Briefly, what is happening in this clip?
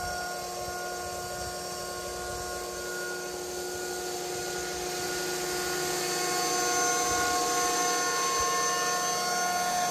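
Electric RC helicopter, a T-Rex 500 with a four-blade rotor head, running under power: a steady high whine from the motor and gears over the whir of the rotor.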